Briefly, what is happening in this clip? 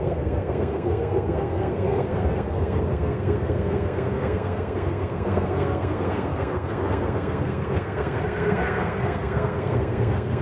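Freight cars (boxcars and tank cars) rolling past: a steady rumble and clatter of steel wheels on the rails.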